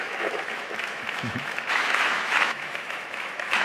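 Audience applauding after a talk, the clapping swelling about one and a half seconds in and again near the end.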